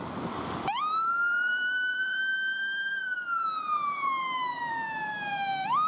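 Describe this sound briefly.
Fire engine running with road noise.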